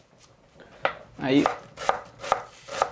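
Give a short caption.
Chef's knife dicing a red onion on a bamboo cutting board: crisp knocks of the blade through the onion onto the wood. A few quick cuts come first.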